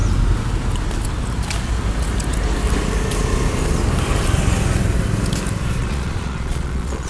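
Road traffic of motor scooters and motorcycles passing, under a steady low rumble of wind on the microphone.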